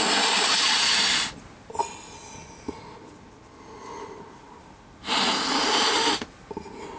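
A man sniffing in hard through his nose twice: a long, loud hissing inhale of about a second and a half, then after a pause a second one of about a second, with faint sniffles in between.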